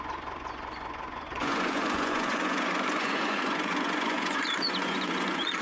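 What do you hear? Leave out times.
Tractor diesel engine running.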